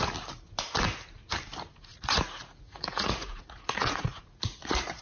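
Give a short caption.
Slime being stretched, squeezed and kneaded by hand, giving sticky clicks and pops.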